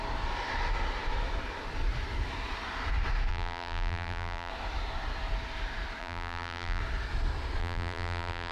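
Aircraft engine running, a steady noisy drone with a thin steady whine that fades out near the end. Under it is an uneven low rumble that swells about three seconds in.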